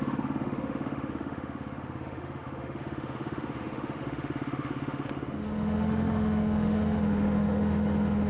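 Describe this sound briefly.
Kubota compact tractor's diesel engine running steadily while it brings a log to the mill on its front grapple.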